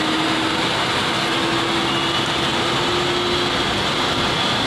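Steady flight-deck noise of a Boeing airliner lining up on the runway: the air-conditioning hiss and the jet engines running at idle, with a faint steady hum.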